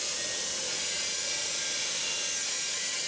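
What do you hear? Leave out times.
Belt grinder running as the edge of a steel shovel blade is ground against its abrasive belt to sharpen it: a steady, loud grinding hiss over the machine's hum.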